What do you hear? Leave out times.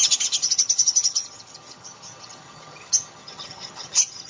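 A caged sogon (sogok ontong) sunbird singing.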